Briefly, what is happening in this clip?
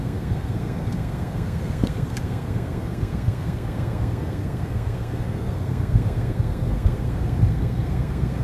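Steady low rumble of a car driving at highway speed, engine and tyre noise heard from inside the cabin.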